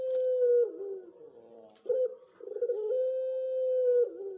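Puter pelung (Barbary dove) cooing in long, drawn-out phrases: each coo is held on one steady pitch and ends in a short falling note. A held coo tails off about a second in, and a second one starts about two seconds in with a brief note and holds for nearly two seconds before dropping.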